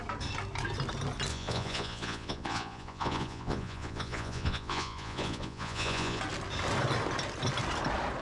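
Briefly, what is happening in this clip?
Glass bottles and aluminium cans clinking and rattling against each other as they are handled and pushed into the intake ports of reverse vending machines, over a steady low hum.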